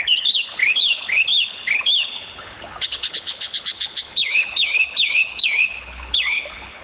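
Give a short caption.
Small songbird singing fast, sharp, varied phrases: quick down-slurred chirps, rattling trills and rapid runs of repeated notes, broken by short pauses. These are the sharp burst phrases ('tembakan') wanted in a masteran recording for training caged songbirds.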